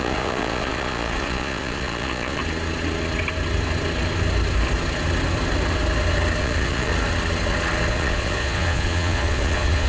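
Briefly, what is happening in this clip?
Military helicopter's rotor and turbine engines heard from on board: a steady, loud beating rotor with an engine whine.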